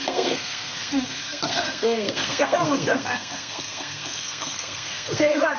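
A perforated steel ladle stirring and scraping a thick prawn and drumstick gravy around a metal kadai, with sharp scrapes of the ladle against the pan over a steady sizzle of the gravy frying in its oil.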